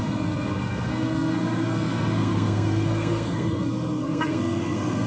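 Mitsubishi Triton pickup's engine running under load at fairly steady revs as the truck crawls up a slippery mud slope.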